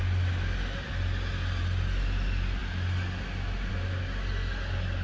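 Grand Central Class 180 diesel multiple unit moving along the platform, its diesel engines and wheels on the rails making a steady, loud, deep rumble.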